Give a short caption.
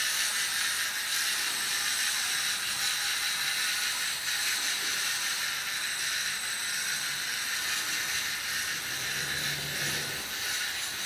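LEGO Mindstorms NXT robot's servo motors and gear trains whirring steadily as the robot drives, a high, even mechanical hiss.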